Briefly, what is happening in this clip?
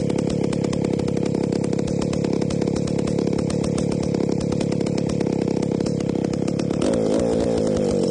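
Stihl 076 AV EQ Super chainsaw's two-stroke engine running through a homemade pipe exhaust brazed from steel tubing.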